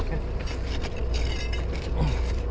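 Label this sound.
roofing torch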